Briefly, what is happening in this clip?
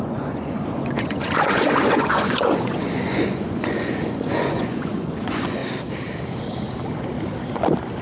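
River water moving steadily around a wading angler.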